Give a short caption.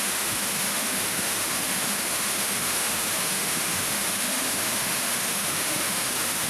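A waterfall: thin strands of water cascading down a steep rock face and splashing onto rocks, making a steady, even rush.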